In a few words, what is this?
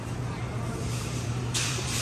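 machine hum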